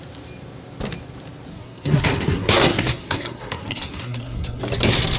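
Vending machine dispensing: about two seconds in, a burst of clattering and knocks as an item drops into the pickup bin. The machine then hums, and the bin's plastic flap clacks as it is pushed open to take the item out.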